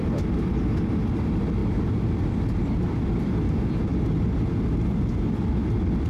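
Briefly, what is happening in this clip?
Steady low roar of a jet airliner's engines and rushing airflow heard inside the cabin on final approach, with the wing flaps extended.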